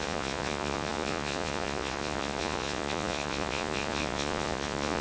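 A brush dabbing and scrubbing boiled linseed oil into the holes of a bare wooden gun stock: irregular soft ticks and rubbing, several a second, over a steady hiss.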